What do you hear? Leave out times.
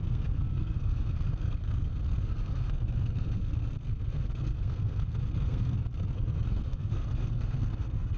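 Cruiser motorcycle running at steady highway speed, its engine drone mixed with heavy wind rushing over the microphone. The sound holds steady throughout.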